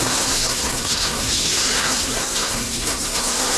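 Kitchen faucet's pull-down sprayer running steadily, with water spraying onto a whole lake trout and splashing in a stainless steel sink.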